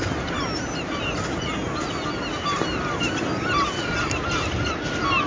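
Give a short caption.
A large flock of gulls calling continuously, with many short, overlapping cries.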